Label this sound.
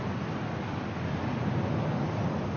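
wind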